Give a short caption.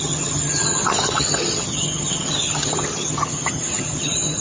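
Steady high-pitched chorus of insects.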